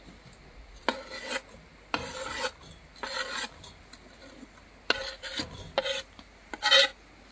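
A kitchen knife scraping along a wooden cutting board, sweeping chopped onion off the board into a pot, in about six short strokes; the loudest stroke comes near the end.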